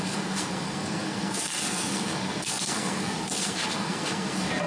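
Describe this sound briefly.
Chunks of potato and tomato pushed off a wooden chopping board into a pot of boiling water, landing in a series of short splashes and knocks.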